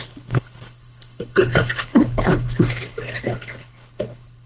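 Paper wrapping rustling and crinkling as it is handled and unfolded, with a quick run of sharp crackles about halfway through and a couple more near the end.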